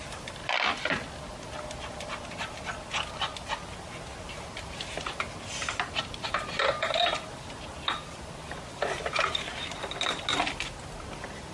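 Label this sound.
ratchet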